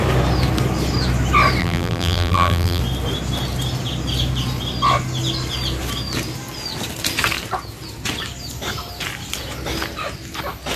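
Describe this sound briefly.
Ducklings peeping.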